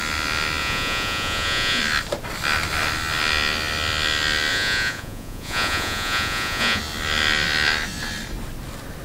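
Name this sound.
hair clippers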